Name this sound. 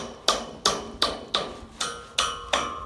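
hammer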